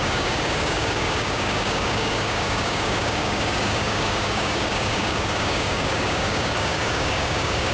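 Loud, steady din of a ship's engine room machinery: an even roar with a low hum running under it.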